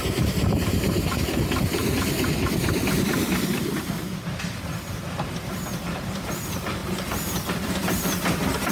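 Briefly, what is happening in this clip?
Narrow-gauge steam locomotives running past close by, with steam hiss and wheels clattering on the rails.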